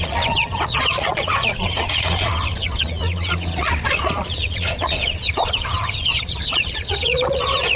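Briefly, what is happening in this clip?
A flock of hens and young chickens calling while feeding: a constant stream of short, high, falling peeps with clucks among them. Scattered sharp taps come through the calling.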